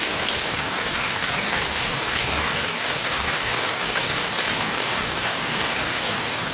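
Steady rain falling on shrubs and ground, an even hiss with a few sharper ticks.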